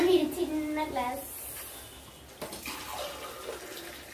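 Water pouring and splashing, mostly in the second half, as water is added for the pav bhaji gravy.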